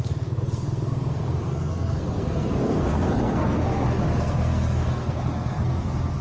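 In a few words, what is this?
motor vehicle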